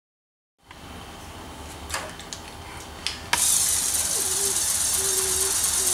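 Silence at first, then a few light clicks. About three and a half seconds in, a Lego Technic–style electric motor is switched on by remote and runs with a steady high-pitched whine and hiss, straining against a load too heavy for it to lift.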